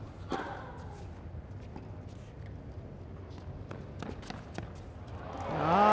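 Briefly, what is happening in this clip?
Tennis racket strikes on the ball during a serve and rally, heard as sharp pops over quiet stadium crowd murmur.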